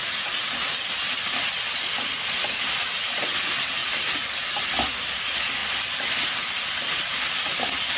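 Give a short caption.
Shredded vegetables and chicken stir-frying in a wok over a high flame: a steady sizzling hiss, with light scraping as two wooden spatulas toss the mixture.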